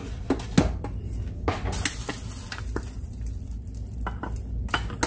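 Spoon and stainless steel pot clinking and scraping as grits are served into a ceramic bowl: a string of scattered clinks and knocks over a low steady hum.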